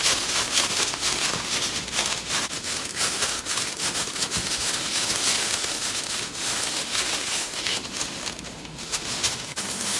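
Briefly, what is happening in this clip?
Disposable plastic gloves crinkling and dried laver (gim) sheets rustling as hands spread rice and roll gimbap: a continuous run of soft, close crackles.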